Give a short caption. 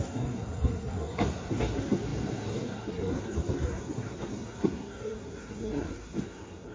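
Kintetsu 8810 series electric train passing and pulling away.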